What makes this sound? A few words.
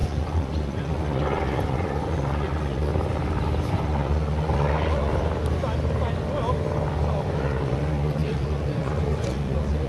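airplane engine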